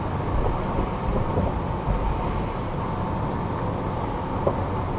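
2014 Toyota 4Runner SR5 rolling slowly over a rocky gravel off-road track: a steady low rumble from its 4.0-litre V6 and tyres, with a few faint clicks.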